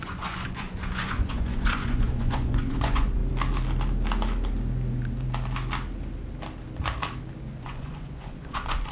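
A plastic 3x3 Rubik's cube being turned by hand: irregular clicking and clacking of its layers in quick clusters, over a low steady hum.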